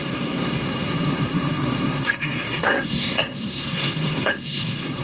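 Cooked spiralized vegetables being scraped out of a metal wok onto a plate: a few sharp clicks and scrapes of a utensil against the wok over a steady low background hum.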